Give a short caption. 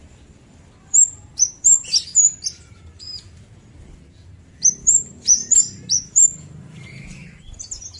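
Caged kemade (cigen) bird singing in short runs of sharp, high-pitched chirps that slur downward, five to eight to a run.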